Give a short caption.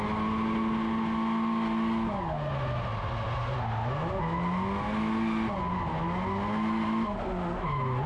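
Drift car's SR20DET turbo four-cylinder engine heard from inside the cabin.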